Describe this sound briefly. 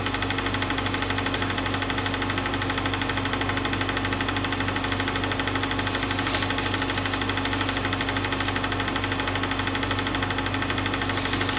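Film projector running: a steady mechanical hum and rattle from its motor and shutter mechanism, with a few faint ticks.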